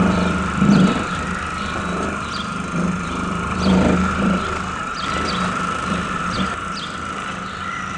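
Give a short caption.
Electric orbital car buffer with a wool bonnet pad running with a steady hum as it is worked across a truck's hood, swelling louder a few times as the pad is pressed and moved. Birds chirp repeatedly in the background.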